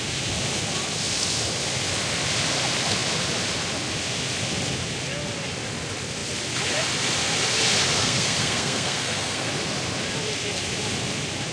OCEAN Large beach with medium crowd
Large beach atmosphere with some crowd
ocean, coast, seaside, shore, sea, water, atlantic, crowd, beach, waves, wave